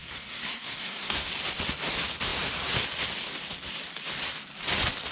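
Dry fallen leaves rustling and crackling irregularly, louder for a moment about five seconds in.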